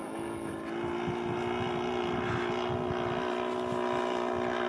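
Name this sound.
model aircraft engine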